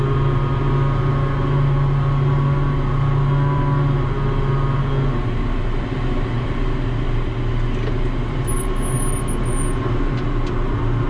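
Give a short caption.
Ship's deck crane machinery running steadily.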